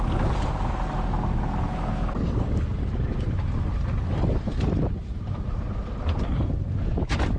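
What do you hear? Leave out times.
Fishing boat's engine running under way, with wind buffeting the microphone and water rushing past the hull.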